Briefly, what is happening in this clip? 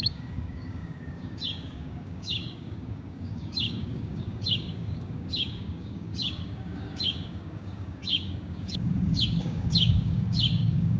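Domestic canary calling.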